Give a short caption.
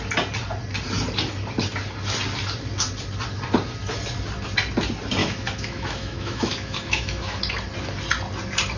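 People eating rice and curry with their hands from steel plates: scattered small clicks, taps and chewing sounds at irregular intervals.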